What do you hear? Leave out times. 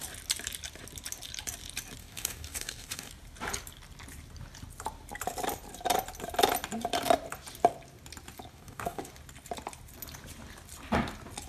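A dog gnawing a raw marrow bone: teeth scraping and clicking on the bone in irregular bouts.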